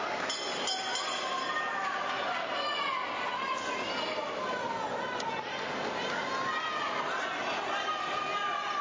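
Crowd of spectators at a boxing bout shouting and calling out, many voices overlapping in a steady din.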